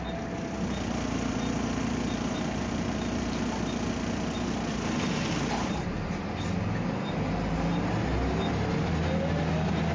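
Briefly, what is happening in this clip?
Volvo B7RLE single-deck bus heard from inside the passenger saloon: its six-cylinder diesel engine running as the bus drives along.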